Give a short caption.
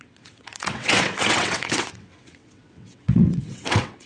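Thin plastic carrier bags crinkling and rustling in irregular bursts as groceries are handled and pulled out of them.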